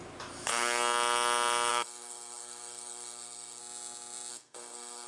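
TIG welding arc buzzing steadily on aluminum square tubing. After about a second of steady hiss, the arc strikes loud. It settles to a quieter, steady buzz about a second and a half later, then breaks off for a moment near the end and restarts.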